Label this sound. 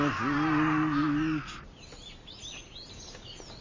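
chanting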